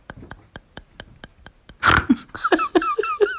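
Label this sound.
laughter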